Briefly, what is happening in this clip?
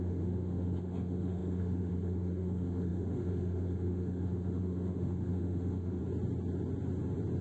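Cabin noise of a turboprop airliner in its climb after takeoff: a loud, steady engine-and-propeller drone with a low hum.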